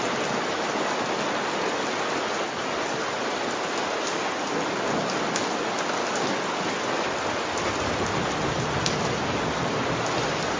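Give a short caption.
Gentle rain falling on a surface, a steady even hiss with scattered sharper drop ticks.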